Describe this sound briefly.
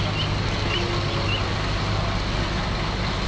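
A large diesel coach engine running at low revs close by: a steady, deep rumble.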